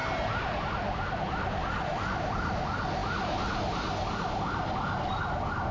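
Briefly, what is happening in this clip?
A rapidly repeating yelp siren sounds over the steady engine and road noise of a tricycle convoy in traffic.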